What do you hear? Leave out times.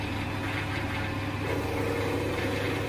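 Record Power wood lathe running with a steady hum while a small homemade high-speed-steel skew chisel (micro meisel) takes light cuts on a spinning juniper spindle. The cutting noise comes and goes on top of the motor hum.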